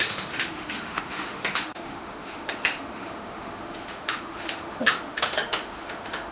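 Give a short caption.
Cats eating from bowls: irregular crunching and clicking of chewing, with occasional clinks against the dish.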